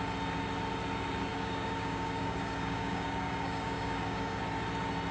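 New Holland 7610 tractor's diesel engine running steadily under load, pulling a four-disc plough through dry soil, with a steady whine over it.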